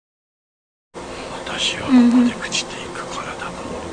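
Dead silence for about a second, then a low, near-whispered voice speaking in Japanese, with one louder held syllable about two seconds in.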